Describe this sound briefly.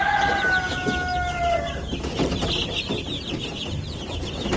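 Two-week-old KUB chicks peeping constantly, a dense high chorus of cheeps.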